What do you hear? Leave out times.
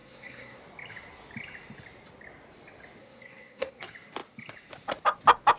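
A hen squawking loudly and rapidly while a rooster mounts her.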